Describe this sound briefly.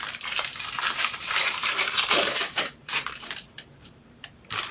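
Baseball card pack wrappers crinkling and tearing as packs are ripped open and handled by hand, in several bursts with short pauses between them.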